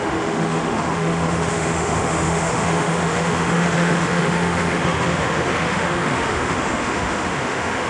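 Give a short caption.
HO-scale model train running on the layout track.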